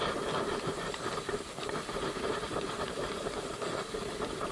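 Fishing reel running with a steady whir and fast rattling clicks as a hooked young yellowtail is fought, starting the moment the fish takes the lure.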